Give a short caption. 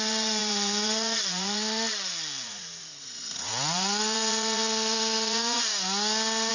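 Stihl MS 250 two-stroke chainsaw revving up and cutting into the base of a sengon tree at full throttle.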